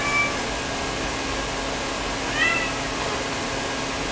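Ragdoll cat meowing twice: one call ends about half a second in, and a short one rising in pitch comes about two and a half seconds in. The cat is calling for her owner, who is out of sight.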